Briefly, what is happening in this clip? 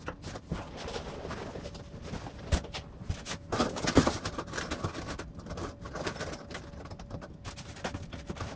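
White foam incline risers being handled and set down one after another on the layout board: irregular light taps, clicks and scuffs of foam against the board and against each other. A faint steady hum sits underneath.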